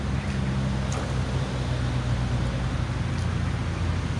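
A steady low engine drone with a constant hiss over it, deepening slightly near the end.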